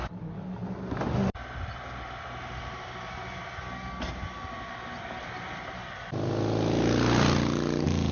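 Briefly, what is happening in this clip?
Kubota L3901 tractor's three-cylinder diesel engine running while working a front-end loader in snow.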